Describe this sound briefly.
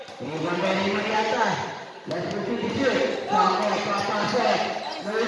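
Voices talking and calling out almost continuously, with a basketball bouncing on the hard court floor a few times beneath them, echoing in a large covered hall.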